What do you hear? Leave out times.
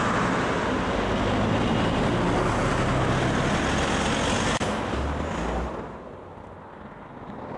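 Road traffic.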